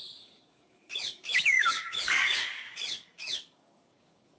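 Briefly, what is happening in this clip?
Parrot squawking.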